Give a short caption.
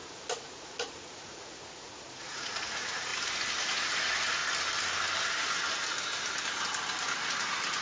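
Six sharp switching clicks in two quick groups of three, from the layout's electrical control gear.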